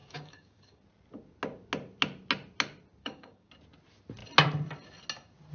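A quick run of sharp metal knocks, about three a second, then a louder clatter: small steel parts from a lathe's apron switch linkage being handled and knocked against the machine and bench.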